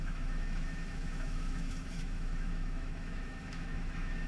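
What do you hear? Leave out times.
Steady drone of a pole-and-line fishing boat's engine.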